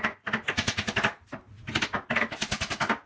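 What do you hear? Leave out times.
Hammer driving small nails through a plywood base panel into the edge of a block-board bed box frame.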